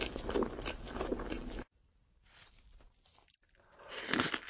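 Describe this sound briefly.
Close-miked eating: dense crackling crunches of bites and chewing into a crispy fried chicken burger.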